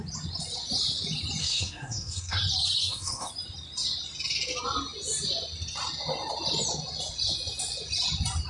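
Small birds chirping, with many short high calls overlapping one another throughout. The loudest call comes about three seconds in.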